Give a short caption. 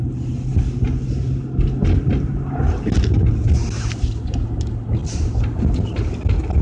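Low rumble of a car's road and engine noise heard inside the cabin.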